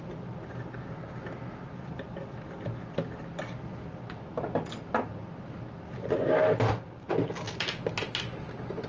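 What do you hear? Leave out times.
Small clicks and taps of a screwdriver backing out the screws of a plastic multimeter case, and of the screws being set down.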